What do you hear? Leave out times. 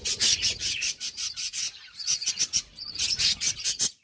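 Budgerigars chirping and chattering in a dense, fast run of high chirps, with a few low thumps.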